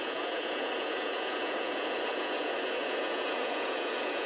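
FM radio receiver hiss from an amateur transceiver tuned to the ISS downlink on 145.800 MHz: steady static with no voice on the channel, meaning no signal is being received.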